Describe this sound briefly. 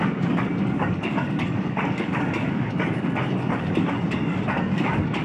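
Loaded tank wagons of a freight train creeping slowly past, their steel wheels rolling over the rail with a steady rumble and a dense run of clicks and clanks from the joints and couplings.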